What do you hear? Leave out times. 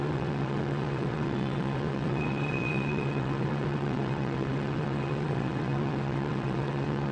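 Steady low electrical hum over an even hiss, from mains-powered workbench equipment running.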